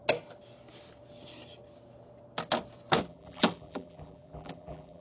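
Handling clatter of a bamboo cutting board and knives at a stainless-steel tailgate table: a handful of sharp wooden clacks and knocks with some rubbing, as the board is set down and slid flat and the knives click against the magnetic panel. Most of the knocks come between two and four seconds in.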